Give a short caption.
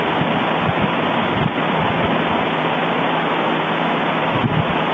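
An erupting volcano: a steady rushing noise from the eruption, with a handful of short low thumps scattered through it.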